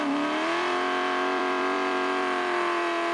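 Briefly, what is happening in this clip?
Chrysler 300C's V8 idling.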